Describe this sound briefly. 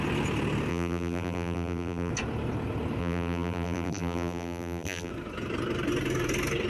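Four-wheel-drive farm tractor's diesel engine running steadily as it pulls through mud.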